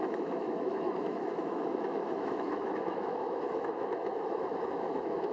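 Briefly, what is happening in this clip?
Ride-on miniature railway train running along its track, heard from on board a passenger car.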